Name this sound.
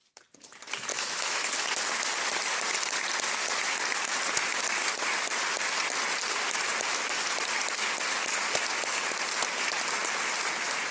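applause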